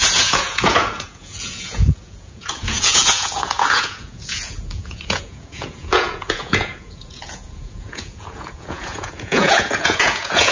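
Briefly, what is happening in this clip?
Clear plastic wrappers crinkling and crackling as clay is squeezed out of them, with plastic containers of glitter being handled and tipped.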